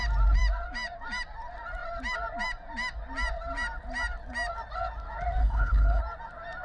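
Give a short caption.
A dense, continuous chorus of snow goose honks from a large flock, many calls overlapping.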